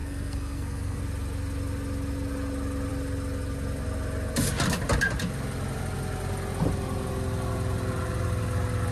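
1998 Honda Civic's four-cylinder engine idling steadily, just running again now that its corroded distributor cap contacts have been sanded clean. A few sharp knocks come about halfway through, and one more a couple of seconds later.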